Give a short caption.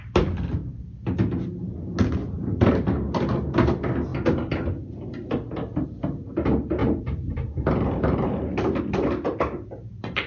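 Pool balls knocking and clacking in an irregular run of sharp thunks: cue strikes, balls hitting each other and the cushions, and balls dropping into the pockets of a bar-box table.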